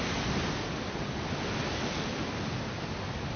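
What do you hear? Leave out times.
Sea surf crashing on a rocky shore and surging through a channel under a rock arch, a continuous wash with several heavier surges. Wind buffets the microphone.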